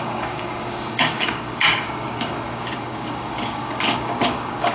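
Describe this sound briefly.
Irregular metallic clicks and clinks of a screwdriver driving and seating screws on an oil-burner blower's housing and wiring connections, with several louder sharp taps among the lighter ticks.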